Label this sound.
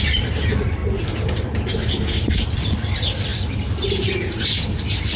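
rooster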